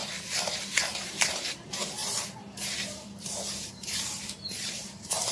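Flat spatula stirring a dry, crumbly mix of roasted besan and sugar in a metal karahi: a quick run of gritty scrapes and rustles, about two or three strokes a second, over a faint steady hum.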